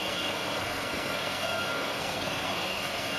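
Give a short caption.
Krone BiG X 1100 forage harvester chopping maize: a loud, steady drone of its V12 diesel engine and crop-processing gear.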